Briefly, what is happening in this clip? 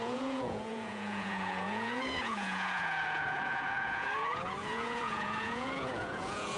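McLaren 720S's twin-turbo V8 revving up and down again and again as the car drifts, its rear wheels sliding. Tyres squeal in long stretches over the engine.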